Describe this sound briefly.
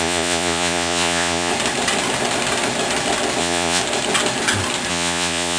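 ProForm treadmill running steadily: an even motor hum with a fast, rhythmic patter from the belt and a small dog's paws trotting on it.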